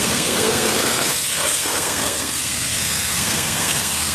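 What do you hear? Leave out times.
Pressure washer spraying a hard jet of water against an RC car's chassis.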